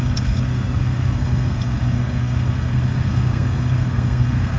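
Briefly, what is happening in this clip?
A steady low mechanical hum, like an engine or compressor running.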